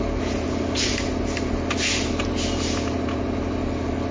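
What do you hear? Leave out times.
Steady electrical hum, with a few short scrapes and taps as a metal probe prods magnetorheological fluid held stiff by the magnetic field in a glass cell.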